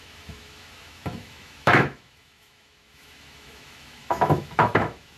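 Wooden 2x4 boards being laid down on a workbench and butted against one another: a loud knock about one and a half seconds in, then a quick run of several knocks near the end as the boards are pushed together.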